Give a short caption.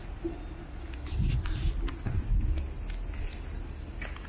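Cicadas buzzing steadily and high-pitched in the summer heat.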